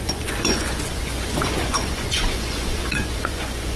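A few faint, sparse clicks of a metal fork against a ceramic plate as a slice of fried Spam is speared and lifted.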